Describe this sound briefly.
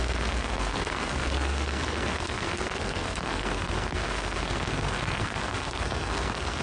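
Steady rain with many sharp drop ticks.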